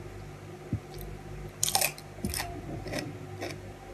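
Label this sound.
chewing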